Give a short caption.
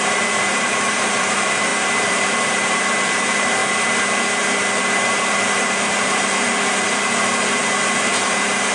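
Vacuum cleaner running steadily: a constant rush of air with a steady motor whine held at one pitch through it, no changes in speed or level.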